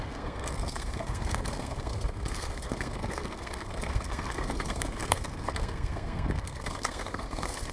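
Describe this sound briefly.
Mountain bike descending on a rough surface.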